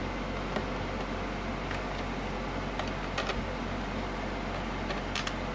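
A few sharp little clicks and taps of hands handling a Farmtek Polaris timer's plastic case while refitting an O-ring, the two loudest about three and five seconds in, over a steady background hum.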